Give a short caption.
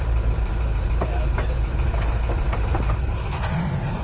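Towboat's engine running steadily at idle, a low hum with a steady drone above it.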